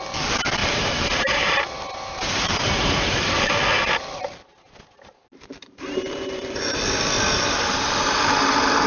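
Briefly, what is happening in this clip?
A bowl gouge cutting the inside of a spinning beech bowl on a wood lathe, in a run of short scraping cuts with brief pauses.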